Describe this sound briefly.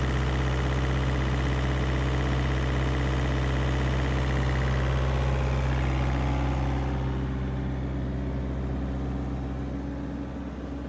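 The Thermo King SL200e reefer unit's diesel engine running steadily.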